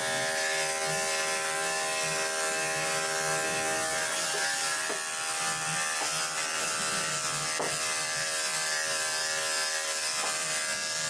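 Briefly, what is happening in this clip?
Andis five-speed electric dog clipper running with a steady hum while shaving a small dog's coat.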